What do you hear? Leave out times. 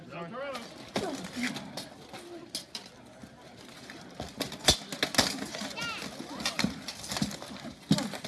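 Armored combat bout: blunted steel weapons striking shields and plate armour in sharp, irregular clangs and knocks, with spectators' voices and shouts in between.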